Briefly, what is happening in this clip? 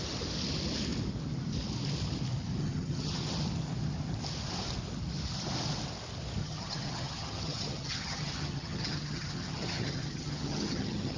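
Wind rumbling on the microphone over small waves washing and breaking onto a shingle shore, steady throughout with the wash swelling and easing.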